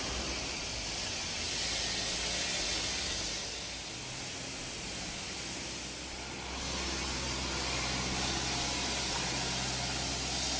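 Steady machine noise: an even hiss with a low hum beneath it, the hum growing stronger about four seconds in and again about seven seconds in.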